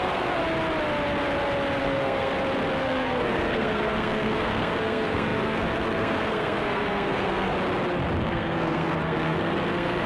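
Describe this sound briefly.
Radio-controlled model airplane's motor and propeller heard through its onboard camera, under heavy wind rush.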